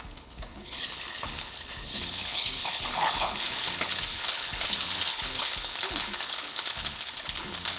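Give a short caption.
Sliced tomato and onion frying in hot oil in a nonstick pan, stirred and scraped with a wooden spoon.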